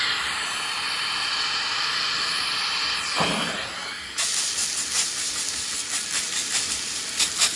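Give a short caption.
Gas torch flame hissing steadily.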